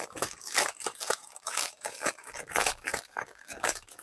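Clear plastic packaging crinkling and crackling in irregular bursts as hands squeeze and slide along a plastic sleeve holding the small bags of diamond-painting drills.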